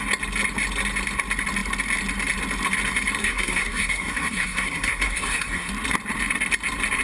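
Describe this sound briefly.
Sand rail's engine running while parked.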